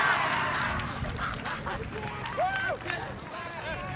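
A burst of cheering and shouting for a penalty goal, loudest at first, then dying down into scattered shouts and calls.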